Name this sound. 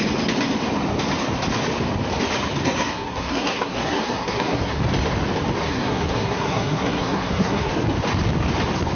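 train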